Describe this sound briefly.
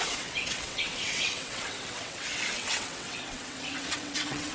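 Fingertip drawing lines through fine black sand: short, soft scratching strokes, with several sharp clicks among them.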